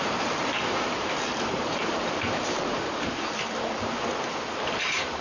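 Steady rushing of water along a sailing catamaran's hull, heard from inside the engine room. Scattered sharp metallic clicks come over it as a socket is worked onto the nuts of the steering cable's wire rope clips, which are being tightened because the cable has been slipping.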